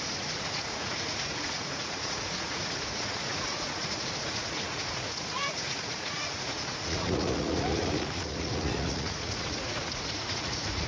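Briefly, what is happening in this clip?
Steady rain falling on wet ground and foliage.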